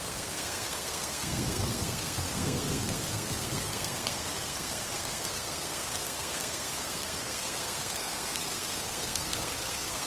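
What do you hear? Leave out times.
Steady rain falling in a dense, even hiss, with a few low rumbles swelling and fading in the background.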